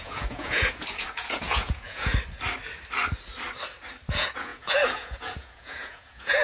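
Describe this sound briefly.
Alaskan malamute panting hard in quick, irregular breaths.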